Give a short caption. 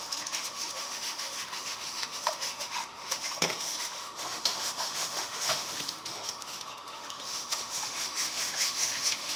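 Tap water running into a stainless steel sink while a vacuum cleaner floor head is rinsed and scrubbed by hand.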